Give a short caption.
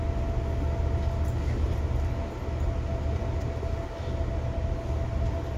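Seibu 2000 series electric train running on the track.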